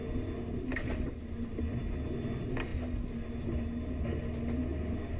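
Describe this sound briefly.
The engines of a Coast Guard 33-foot law enforcement boat running under way, heard inside its enclosed cabin.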